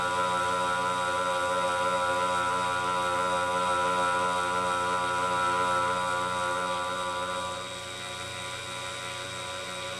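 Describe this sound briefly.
Belt-driven drilling frame cutter on a rose engine spinning steadily while cutting a thread into a plastic workpiece, a steady whine made of several tones.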